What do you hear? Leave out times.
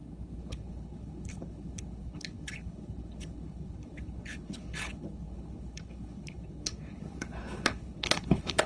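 Close-up mouth sounds of eating: scattered crunches and wet clicks of chewing.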